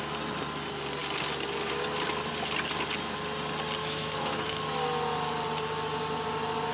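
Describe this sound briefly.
Kubota RTV 1140 CPX utility vehicle on Soucy tracks driving through deep snow.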